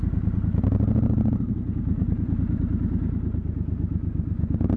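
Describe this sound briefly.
Triumph Scrambler 1200 XC's 1200 cc parallel-twin engine running at low speed in slow traffic.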